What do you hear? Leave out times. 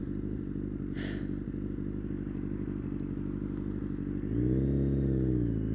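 Motorcycle engine running steadily under way.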